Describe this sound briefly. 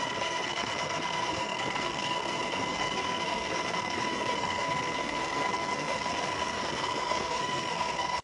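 Aircraft engine noise heard from inside the cabin.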